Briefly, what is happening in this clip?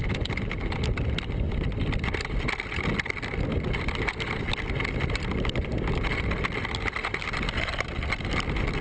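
Mountain bike descending a rocky trail: tyres crunching and rattling over loose stones, the frame and chain clattering, with wind buffeting a body-mounted action camera.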